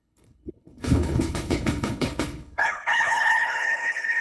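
A rooster flaps its wings in a quick run of beats, about five a second, then almost three seconds in starts one long crow held at a steady pitch.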